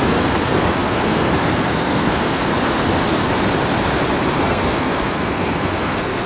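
Steady rush of white water tumbling through a river gorge, an even roar with no breaks.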